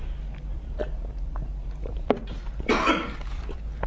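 Close-miked mouth sounds of a person eating chocolate mousse cake: scattered small wet chewing clicks, then a short breathy burst about three seconds in, over a steady low hum.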